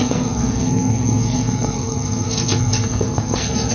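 Crickets chirping steadily in a high, even drone, with one sharp click about a quarter of a second in and a few faint clicks a little before the end.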